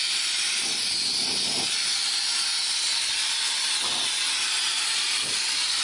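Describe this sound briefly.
Compressed-air hopper spray gun spraying a cork insulation mix onto a van's metal walls.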